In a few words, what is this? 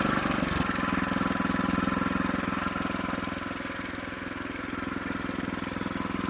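snowblower engine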